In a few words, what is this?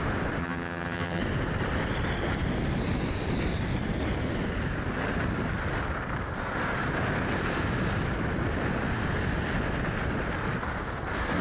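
wind noise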